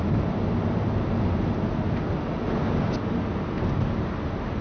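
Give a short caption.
Steady car road and engine noise heard from inside the cabin while driving at speed.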